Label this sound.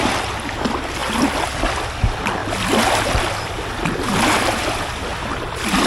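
lake waves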